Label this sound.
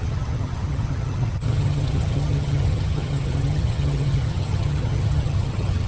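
stream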